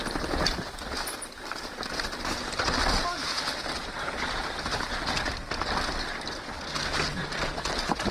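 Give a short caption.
Trek Slash 9.8 mountain bike running down a dirt trail: tyres rolling over dirt and leaves with a steady rush of wind on the camera mic, and repeated knocks and rattles from the bike over bumps.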